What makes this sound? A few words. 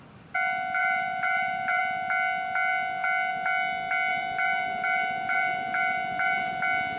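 crossing bell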